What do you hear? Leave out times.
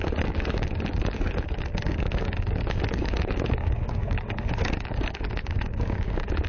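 Wind buffeting the microphone of a racing mountain biker's on-board camera, loud and steady, over a constant clatter of small knocks from the bike on rough trail.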